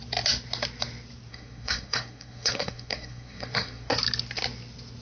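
Irregular sharp plastic clicks and taps as the hard plastic shell of a Bop It BB-8 toy is handled and turned in the hands.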